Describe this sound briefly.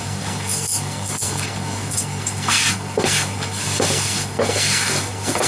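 Hands smoothing and patting down a white shroud sheet, giving short, irregular fabric rustles and soft taps over a steady low hum.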